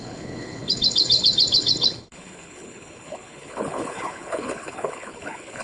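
A bird singing a quick run of about nine repeated high notes. After an abrupt cut, water lapping with irregular small splashes at the surface.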